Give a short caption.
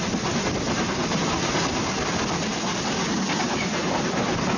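Steam locomotive pulling away with a train, its exhaust beats coming quicker and merging into steady running noise as it gathers speed, heard from a carriage window.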